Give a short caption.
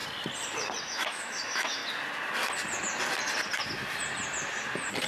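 Kitchen knife cutting a pear into chunks on a wooden cutting board: about nine sharp knocks of the blade hitting the board, irregularly spaced. Small birds chirp high in the background.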